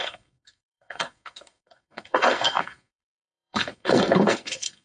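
Irregular knocks and rustles from tools and parts being handled on a workbench during blender wiring work. About five short bursts come with gaps between them, the loudest around two and a half and four seconds in.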